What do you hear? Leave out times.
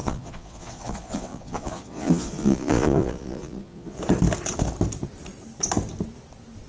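Clear plastic packaging bag crinkling and rustling in several bouts, with light knocks and clicks as a keyboard and its cardboard box are handled during unpacking.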